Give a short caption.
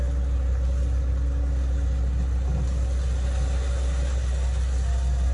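Hitachi Zaxis 110 excavator's diesel engine running steadily under digging load, a constant low drone. A few sharp knocks and clanks from the bucket and boom are scattered through it.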